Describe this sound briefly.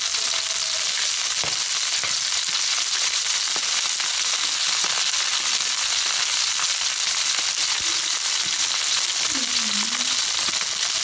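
Whole shallots, garlic and chillies frying in oil in an aluminium wok: a steady sizzle with a few sharp pops.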